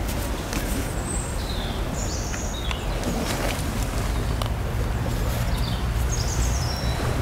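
Outdoor ambience: a steady low rumble of wind with a few short, high bird chirps scattered through it.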